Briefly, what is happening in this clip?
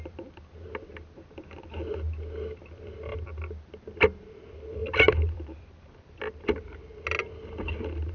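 YCF 125cc four-stroke single-cylinder pit bike engine running at low road speed, heard from on the bike.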